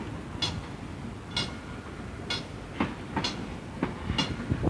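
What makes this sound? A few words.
freight train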